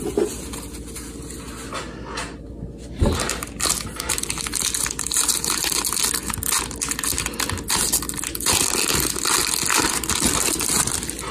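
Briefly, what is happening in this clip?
Trading cards handled and slid against each other, with faint clicks and rustles.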